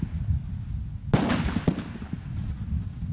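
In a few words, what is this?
fireworks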